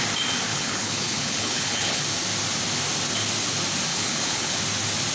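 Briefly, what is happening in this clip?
Steady hiss of running machinery, with a few faint high metallic clinks and squeaks as the heavy steel door of a vacuum drying chamber is swung shut and its clamps are worked.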